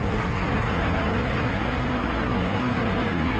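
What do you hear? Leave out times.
Yamaha Fazer motorcycle engine running at a steady cruise under heavy wind rush on the microphone.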